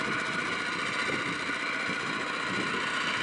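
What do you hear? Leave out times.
Single-cylinder diesel engine of a two-wheel walking tractor running steadily under load as it struggles through paddy mud.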